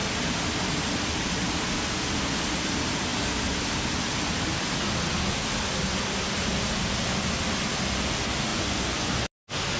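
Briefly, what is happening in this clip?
Steady rush of flowing water.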